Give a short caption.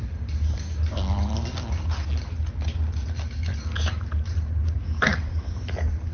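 Small dog licking and smacking its lips after spitting up.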